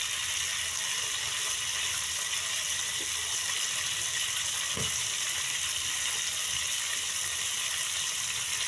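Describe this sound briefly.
Goat leg and intestine pieces sizzling steadily as they fry in spiced oil in a pan over a gas flame.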